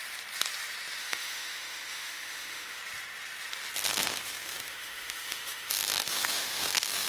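Mains-voltage electric arc between a tin-can electrode water heater and the earth, hissing and crackling with a few sharp snaps. About three and a half seconds in it flares into a louder crackle with a mains buzz, and it grows louder again about five and a half seconds in.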